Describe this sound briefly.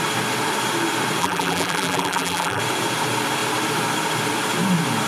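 Metal lathe running steadily on power feed, its spindle and gear drive making a constant whir with several steady tones through the final finishing passes on a rifle barrel's muzzle end.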